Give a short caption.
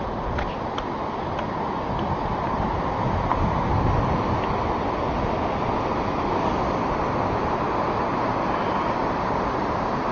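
Steady rush of whitewater rapids pouring over rock ledges, a continuous, even noise.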